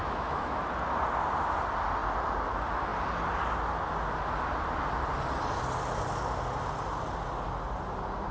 Grunewald, Berlin, Germany - Directly above the motorway traffic
On the footbridge above the motorway. Traffic is very busy. It is Sunday so all cars, no trucks.